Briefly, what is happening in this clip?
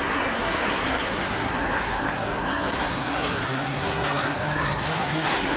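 Steady rushing noise of the swollen river swirling around a stone bridge pier, with wind on the microphone.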